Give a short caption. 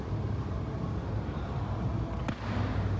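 Barbell snatch balance.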